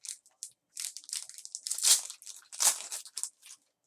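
Foil trading-card pack being torn open by hand, the wrapper crinkling and crackling in a quick run of rustles that peak about two and three seconds in.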